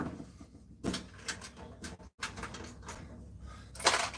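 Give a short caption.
Knocks and clatter of a microwave's sheet-steel casing being worked on with hand tools as its screws are taken out.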